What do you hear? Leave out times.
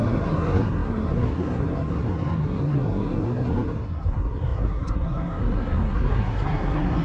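Bugatti Chiron Super Sport's quad-turbo W16 engine at full throttle in a top-speed run, climbing in pitch through several gear changes.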